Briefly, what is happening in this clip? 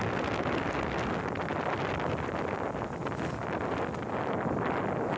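Wind buffeting the microphone.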